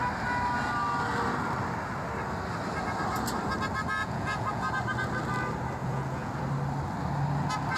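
Car horns honking over steady road traffic noise. There are a few longer blasts early on, then many short toots in quick succession from about two and a half seconds in, and a few more near the end.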